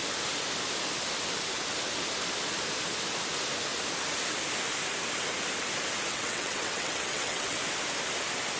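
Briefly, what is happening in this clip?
River rapids rushing around a boulder: a loud, steady, unbroken noise of white water.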